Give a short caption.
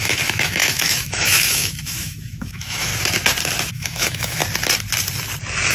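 Dry floral foam blocks crushed and crumbled by hand: crisp crunching and crackling that comes in irregular squeezes, with short pauses between them.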